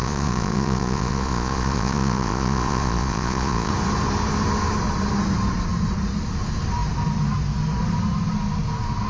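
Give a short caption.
Stock BMW E36 Compact's engine heard from inside the cabin on a track lap. The revs climb and fall through the corners.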